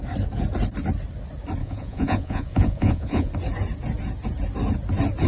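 Col-Erase colored pencil scratching faintly across mixed-media drawing paper in quick, short, irregular strokes as loose hair waves are sketched.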